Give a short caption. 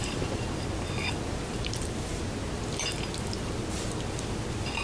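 Metal fork clinking against a glass bowl while stirring sauced rotini mac and cheese: a few light clinks with a short ring.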